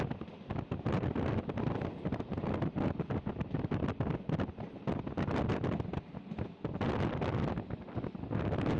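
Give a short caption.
Loud wind buffeting a microphone held at the open window of a moving train, crackling and fluttering irregularly over the train's running noise.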